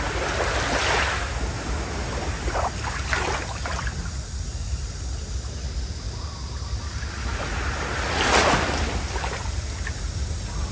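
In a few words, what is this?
sea waves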